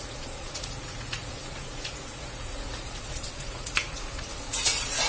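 Fish pieces shallow-frying in hot oil: a steady sizzle with a few sharp crackles, and a louder burst of sizzling about five seconds in.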